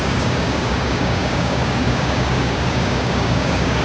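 Steady background noise with a low hum underneath, and no distinct events.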